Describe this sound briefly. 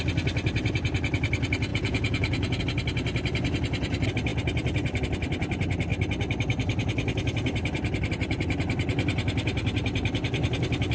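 Engine on a tuna-fishing boat running steadily at a constant speed.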